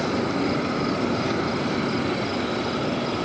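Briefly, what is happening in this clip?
Steady distant engine rumble with no distinct events, over a faint, high, evenly pulsing insect trill.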